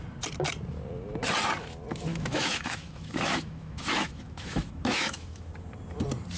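A small steel trowel scraping wet Rapid Set Cement All patching cement against concrete, in short strokes about once a second.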